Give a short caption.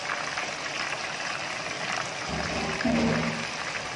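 Minced-meat koftas deep-frying in hot oil in a wide pan: a steady sizzle with fine crackling.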